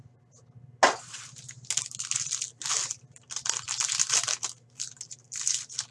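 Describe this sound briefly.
Foil trading-card packs crinkling and tearing open, with a cardboard box being opened and handled: irregular bursts of crackling and rustling, and a few sharp snaps.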